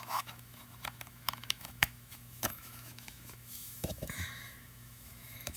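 Scattered small clicks and scrapes of a USB-C charging cable being handled and plugged into a tablet, the loudest a cluster about four seconds in, over a faint low steady hum.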